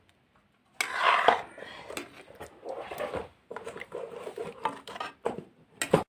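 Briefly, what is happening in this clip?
Metal spoon stirring thick curry gravy in a metal kadai, scraping and clinking against the pan.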